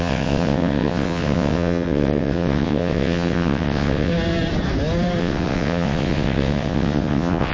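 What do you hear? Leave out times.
Dirt bike engines revving hard during a motocross race, the pitch climbing and dropping again and again as the throttle opens and closes and the rider shifts gears.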